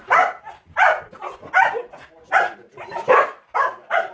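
Dogs barking repeatedly at a quick, steady pace of about two barks a second: excited play barking while they jump at a balloon.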